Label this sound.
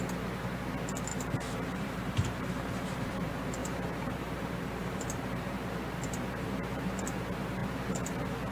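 computer mouse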